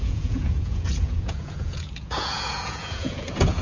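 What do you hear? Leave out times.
Steady low rumble of wind buffeting and road noise inside a camper van's cab while driving in hurricane-force wind.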